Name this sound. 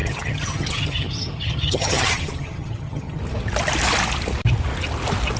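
water lapping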